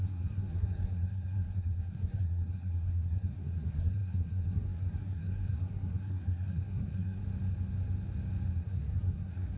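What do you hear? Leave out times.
Airboat engine and propeller running steadily while the boat is under way.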